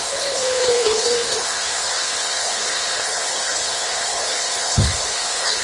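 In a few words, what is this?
hair clippers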